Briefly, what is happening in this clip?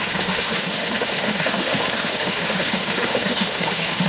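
Water from a stone sculpture fountain splashing steadily into its basin.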